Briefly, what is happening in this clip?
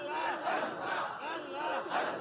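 A large congregation of men chanting zikr together, many voices in loud, rhythmic repeated calls with a steady pulse.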